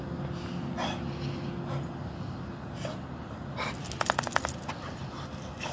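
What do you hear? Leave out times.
Two dogs play-fighting on wood-chip ground: scuffling feet and many short scattered clicks, with brief dog whimpers and panting mixed in.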